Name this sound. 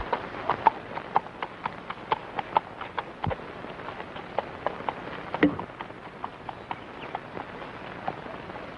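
horse hooves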